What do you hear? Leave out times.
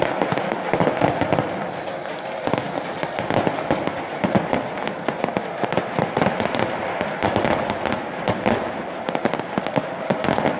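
Fireworks display.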